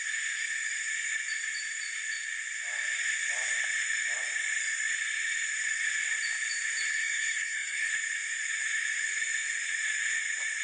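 Dense chorus of night insects: several steady high-pitched drones layered together.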